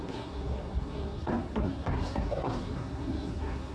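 A quick run of about five light taps on concrete over about a second, with faint bird chirps behind.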